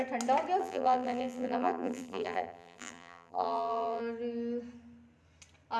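A woman speaking Hindi for about three seconds, then a steady held hum of about a second and a half.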